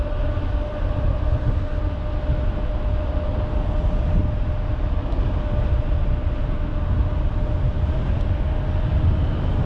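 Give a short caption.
Wind rushing over the microphone while a mountain bike rolls along a trail.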